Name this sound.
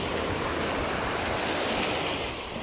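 surf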